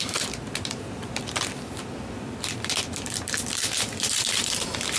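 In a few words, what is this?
card pack wrapper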